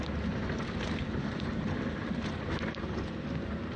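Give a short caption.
A car driving on a narrow rough road, heard from inside the cabin: steady engine and tyre noise with scattered small clicks and rattles.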